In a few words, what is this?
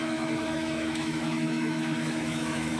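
motor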